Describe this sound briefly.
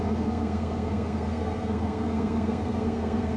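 A steady, even machine-like hum with a faint hiss over it, unchanging throughout.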